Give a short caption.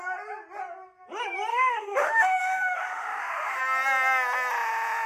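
A group of huskies howling together: long pitched howls that rise and fall and overlap one another.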